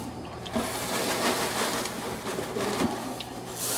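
Dry Rice Krispies cereal pouring from a glass measuring cup into a pan, making a steady dry rustle that grows louder with a fresh pour near the end.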